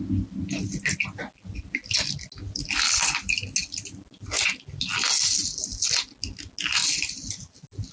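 Sudachi (Japanese lime) being squeezed by hand inside a small mesh strainer: faint, irregular crunching and squishing of peel and pulp, several squeezes in a row, the strongest about three and five and a half seconds in.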